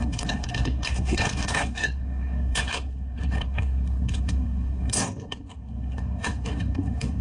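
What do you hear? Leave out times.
Steel clutch discs of a Ford Model T transmission clinking and scraping as they are pried loose with a small pick, with sharp metallic clinks scattered throughout.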